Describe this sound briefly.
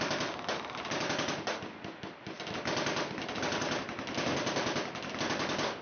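Several machine guns firing at once along a firing line: overlapping bursts of automatic fire.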